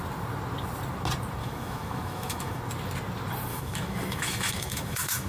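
Light clicks and taps: a single click about a second in, then a quick run of sharper clicks near the end.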